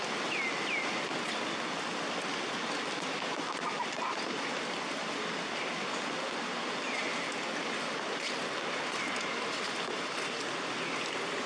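Steady rain falling, with scattered sharper drop hits and a short cluster of louder taps about three and a half seconds in. A few brief high chirps, falling in pitch, sound now and then.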